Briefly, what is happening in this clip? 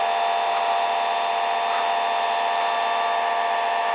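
Electric bench chainsaw sharpener's motor running with a steady whine, its grinding wheel spinning free while the chain is moved along in the clamp to the next tooth.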